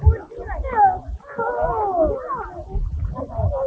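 Distant voices of people at a swimming beach, with shouts and calls rising and falling in pitch, over irregular low rumbling of wind on the microphone.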